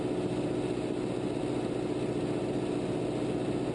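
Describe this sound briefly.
Tractor engine running on the move, heard through cut-together clips.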